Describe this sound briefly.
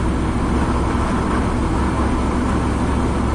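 Steady road noise of a car driving at highway speed, heard from inside the cabin: a constant low rumble of tyres and engine.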